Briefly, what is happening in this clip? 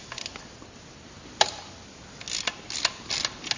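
Hand ratchet clicking as it undoes the bolts of the lower timing belt cover on a VW AMF TDI engine.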